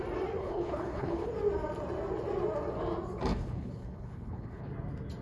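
Otis elevator's sliding doors running along their track with a wavering hum from the door operator. The run ends in a single knock about three and a half seconds in as the doors reach their stop.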